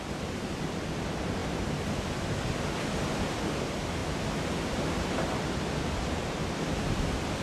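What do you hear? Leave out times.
Cyclone Nargis blowing at full force: a dense rush of storm wind and driving rain through palm trees, surging and easing in gusts.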